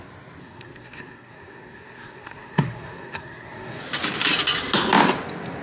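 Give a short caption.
Scattered clicks and knocks of a plastic speaker housing being handled and fitted together.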